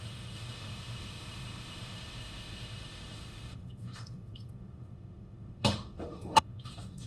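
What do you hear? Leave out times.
Chicken, red kidney beans and sweet corn sizzling in a frying pan while a spatula stirs them, with light scrapes and taps.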